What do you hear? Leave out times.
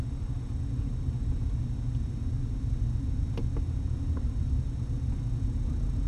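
Steady low rumble.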